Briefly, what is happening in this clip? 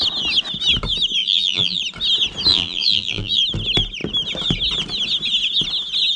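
A boxful of broiler chicks peeping constantly: a dense, overlapping stream of short, high peeps with no break.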